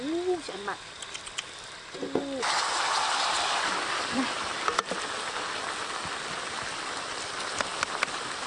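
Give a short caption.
Snakehead fish frying in a wok.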